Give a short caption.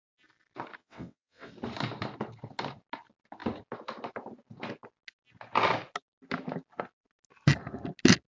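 Handling noise from a camera being picked up and repositioned: irregular bumps, knocks and rubbing, ending with two sharp knocks as it is set down.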